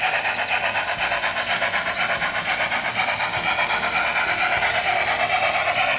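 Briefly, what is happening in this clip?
Narrow-gauge steam locomotive working past with rapid, rhythmic exhaust chuffs and loud hissing from its open cylinder drain cocks.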